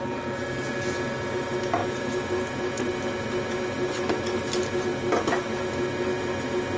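Hydraulic clicker press running with a steady hum, broken by sharp clicks and knocks as the steel cutting dies and leather are handled; the loudest knocks come just at the start and twice in quick succession about five seconds in.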